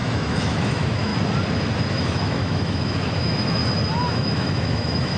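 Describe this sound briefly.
Freight train cars of an intermodal train rolling past, with a steady rumble of wheels on the rails. Thin, high wheel squeal runs over it as the wheels grind against the rail on the tight curve.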